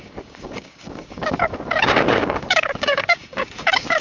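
Domestic fowl calling: several rapid warbling calls in quick succession, starting about one and a half seconds in.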